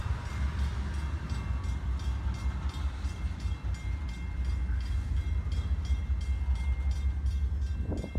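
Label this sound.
freight train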